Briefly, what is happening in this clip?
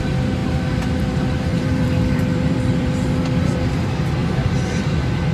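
Steady low rumble inside an airliner cabin on the ground, the cabin air system running.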